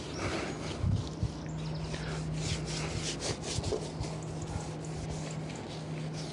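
Bristle brush scrubbing the awning rail and side panel of a caravan, a run of short quick rubbing strokes, busiest in the first half.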